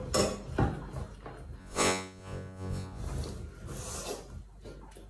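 Several short clicks and knocks over quiet room tone, the loudest about one and a half seconds in.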